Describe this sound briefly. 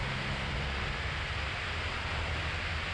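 Steady rush of water pouring over a wide low dam's spillway, with a low rumble of wind on the microphone underneath.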